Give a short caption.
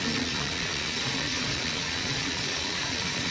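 Steady rush of running water from a bath tap.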